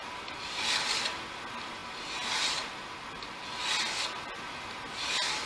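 A hand file rasping across the long edge of a steel card scraper in four strokes, about one and a half seconds apart. This is jointing the edge: filing it flat to take off the crown and the work-hardened steel so that a fresh burr can be turned.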